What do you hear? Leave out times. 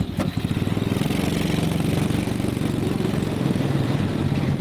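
A mini Jeep's small engine starts on the key, catching at once, and settles into a steady idle.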